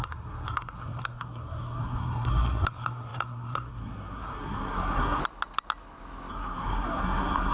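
Komatsu hydraulic excavator's diesel engine running with a steady low drone, easing off and dropping in pitch about three and a half to four and a half seconds in. Scattered sharp clicks and knocks sound through it.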